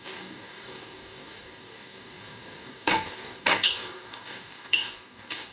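Squid cooking in sauce in a metal wok, a steady low sizzle. About two and a half seconds in, a metal spatula starts stirring, scraping and knocking against the wok several times.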